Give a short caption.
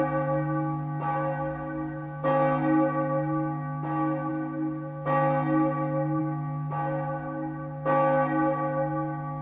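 A church bell tolling, about ten slow, evenly spaced strokes, each ringing on into the next.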